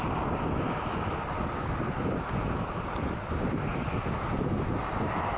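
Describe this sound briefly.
Steady wind rush on the microphone and road noise from an e-bike running downhill at about 25 to 30 mph, with cars passing close alongside.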